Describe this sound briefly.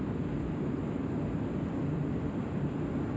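Union Pacific train crossing the high steel viaduct: a steady, even rumble of the train running across the bridge, with no breaks or single knocks.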